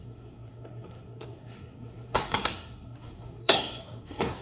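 Four sharp knocks and clacks of containers being handled on a kitchen countertop, the loudest about three-quarters of the way in, over a steady low hum.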